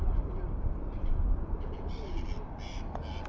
Gull at baltijaam
usual tounbirds at Tallinn are the seagulls
20 April, ~13:00